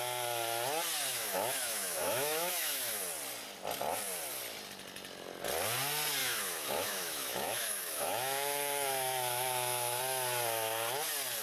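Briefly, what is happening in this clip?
Stihl MS210 two-stroke chainsaw cutting through a fallen tree trunk. Its pitch rises and drops again and again as it revs up, pulls down in the cut and eases off. It is running under load on a newly fitted aftermarket carburetor.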